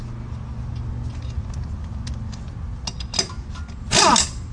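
A steady low hum under faint metallic clicks, then three short, loud bursts of noise in the last second and a half, the first with a falling whine inside it, as the air impact wrench and socket are handled at the wheel's lug nuts.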